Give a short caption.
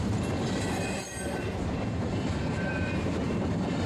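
Double-stack intermodal container well cars rolling steadily past, a continuous noise of steel wheels on rail, with short faint high-pitched wheel squeals now and then.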